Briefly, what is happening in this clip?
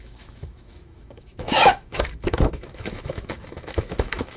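Trading cards handled by hand: rustling and sliding as a stack is shuffled through.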